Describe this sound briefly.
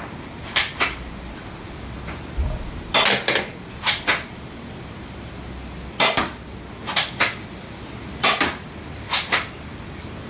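Shots from a manual spring gel ball pistol, with gel balls striking the plastic auto-reset target and the tabletop.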